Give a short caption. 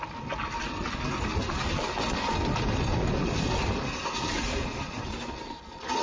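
Electric enduro motorcycle riding off asphalt onto loose gravel and dirt.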